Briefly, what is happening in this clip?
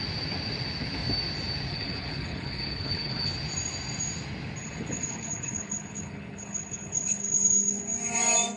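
Freight train of open-top wagons rolling past.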